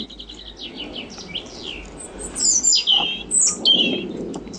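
Songbirds singing: a quick trill of repeated high notes, then several clear notes sliding down in pitch.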